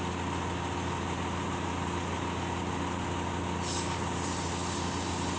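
Steady drone of idling engines and pressure-washing units. About three and a half seconds in, a steady hiss of spray starts as wash-wax soap is sprayed onto a concrete mixer truck's cab.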